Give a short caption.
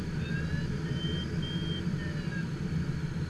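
Glider variometer's audio tone beeping over and over, its pitch sliding up and down at times with the rate of climb, over a steady low rumble in the cockpit of an HK-36 Super Dimona motor glider.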